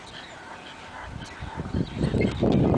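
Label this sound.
dog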